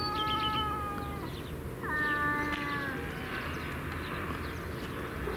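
Cats yowling at each other in a face-to-face territorial standoff: a long, drawn-out wail lasting about two seconds that sinks slightly in pitch, then a shorter one about two seconds in.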